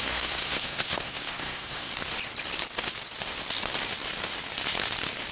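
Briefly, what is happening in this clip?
Paint roller rolling wet paint across a large canvas: an irregular hiss with many small clicks.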